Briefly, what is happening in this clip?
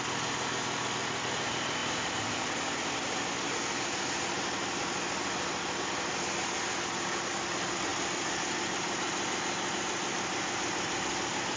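Detroit Series 60 12.7L inline-six diesel engine running steadily at idle on a test stand.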